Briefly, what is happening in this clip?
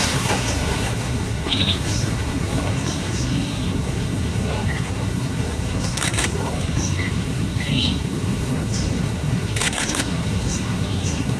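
Forest ambience: scattered short bird chirps and calls over a steady low rumble.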